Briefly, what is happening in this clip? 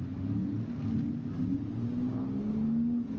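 Road traffic close by: vehicle engines running.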